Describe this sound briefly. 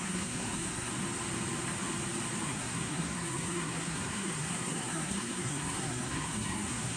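Steady hum and rush of a central air-conditioning air handler running, heard through the ceiling return-air grille, with a few faint steady tones over it.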